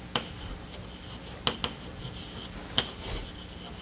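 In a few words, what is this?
clicks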